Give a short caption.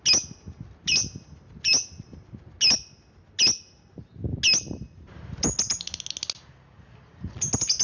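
Lovebird calling.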